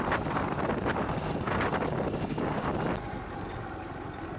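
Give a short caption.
Motorcycle riding on the road, its engine running under steady wind noise on the microphone.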